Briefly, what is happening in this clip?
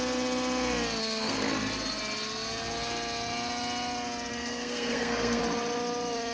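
Nitro-engined RC helicopter flying aerobatics, its engine and rotor head whining steadily.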